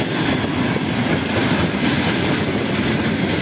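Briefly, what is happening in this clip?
VL10U electric freight locomotive approaching and passing.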